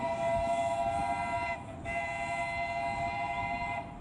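Steam locomotive whistle sounding two blasts, each about two seconds long with a short break between, over the noise of the moving train.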